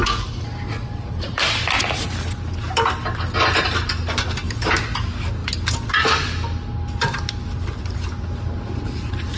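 Irregular clicks, clinks and short rattles from hands working wiring and parts in a car's engine bay, over a steady low hum.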